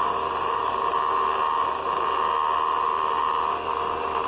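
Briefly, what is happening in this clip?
Small DC motor of a homemade plastic-bottle vacuum cleaner, run from a 5-volt charger, spinning its fan.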